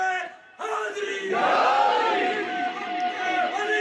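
A man chanting a naat, an Urdu devotional poem. His voice breaks off briefly just before a second in, then holds one long note for most of the rest.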